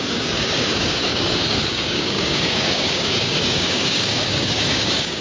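Sea surf washing and breaking over rocks and onto the sand, a steady loud rush of water, dipping slightly near the end.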